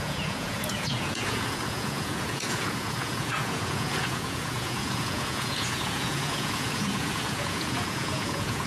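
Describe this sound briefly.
Eggs knocked against the rim of an aluminium wok and cracked open, a scattering of sharp clicks and knocks.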